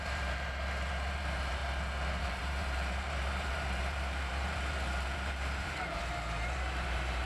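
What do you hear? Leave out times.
Mitsubishi motor grader's diesel engine running steadily as it grades gravel.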